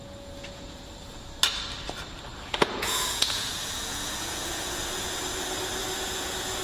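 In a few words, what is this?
TIG welder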